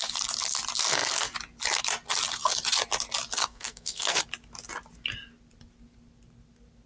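Foil trading-card booster pack wrapper crinkling and tearing as it is ripped open by hand, a dense crackle at first, then in scattered bursts that die away about five seconds in.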